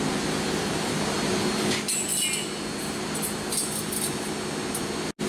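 A steel band saw blade rattling and clinking as it is twisted and folded into coils by hand, the clinks coming in irregular bursts from about two seconds in, over a steady low hum.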